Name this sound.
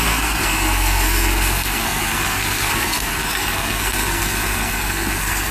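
truck engine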